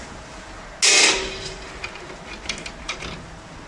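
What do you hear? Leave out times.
Screwdriver and hands working inside the opened sheet-metal chassis of an Océ PlotWave 300 scanner: irregular clicks, knocks and light rattles as screws, panels and cables are handled.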